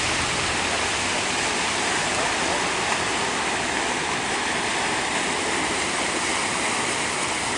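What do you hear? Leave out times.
Cars driving through deep floodwater on a street: a steady rush of water and spray thrown up by the tyres.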